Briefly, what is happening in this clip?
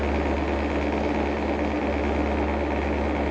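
Horizontal milling machine running, its arbor-mounted side-milling cutter taking a slot cut through a steel block. A steady mechanical grind runs throughout.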